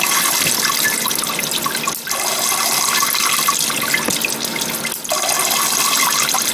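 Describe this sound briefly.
Kelvin water dropper running: a steady patter and trickle of falling water droplets.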